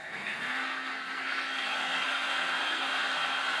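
Electric heat gun switched on: its fan whine rises over the first second as the loudness builds, then it runs with a steady blowing whir.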